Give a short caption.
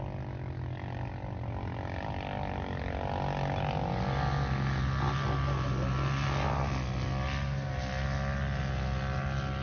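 Off-road SUV engines running hard as they climb a sand dune, with one vehicle passing close by.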